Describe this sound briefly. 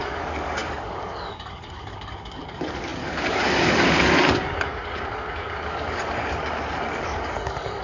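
1/16 Tamiya RC Sherman M4A3E8 model tank running under radio control, its drive making a mechanical whir as it moves and turns.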